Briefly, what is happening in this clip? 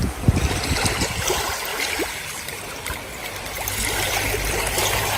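Calm sea water washing gently on a pebble shore.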